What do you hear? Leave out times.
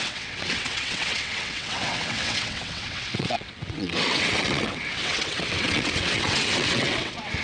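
Dry corn ears being emptied from mesh sacks into a large bulk bag.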